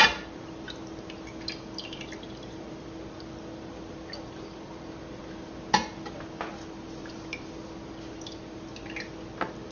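Metal ladle clinking against a stainless steel stockpot while scooping soft cheese curds, with a loud ringing clink at the start and another about six seconds in, and soft drips and splats of whey and wet curds between.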